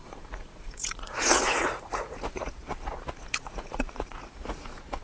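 A person chewing a mouthful of boiled greens and rice close to a clip-on microphone: wet mouth smacks and small clicks, with a louder noisy moment about one and a half seconds in.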